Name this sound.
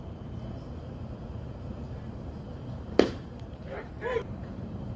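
catcher's mitt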